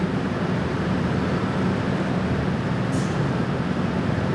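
Rubber-tyred Montreal Metro train running past the platform: a steady low rumble, with a brief high hiss about three seconds in.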